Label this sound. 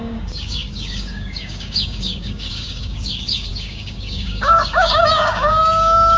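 rooster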